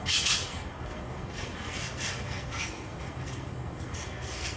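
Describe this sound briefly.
Feral red-masked parakeets (cherry-headed conures) squawking with harsh, screechy calls.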